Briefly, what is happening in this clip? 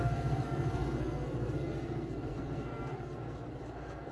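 Diesel-hauled commuter train pulling away.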